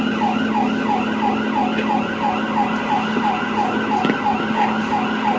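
Police siren in rapid yelp mode, its pitch rising and falling about three times a second, over a steady low hum.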